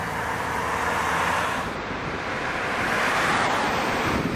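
Road traffic: cars passing on the street, their tyre noise swelling and fading twice.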